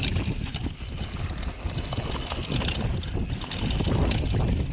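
Downhill mountain bike descending a dry dirt trail at speed: tyres running over the dirt and the bike rattling with many small knocks over bumps, under heavy wind buffeting on the camera microphone.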